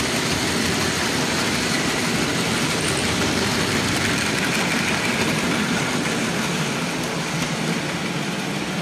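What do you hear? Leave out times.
OO gauge model goods wagons rolling past on the layout's track.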